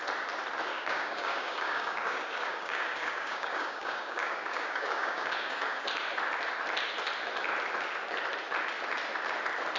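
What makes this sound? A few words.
applause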